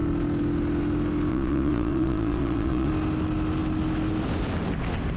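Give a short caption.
A 2019 Suzuki KingQuad 750 ATV's single-cylinder engine pulls through its CVT with a steady, unchanging note while the quad speeds up to about 50 mph.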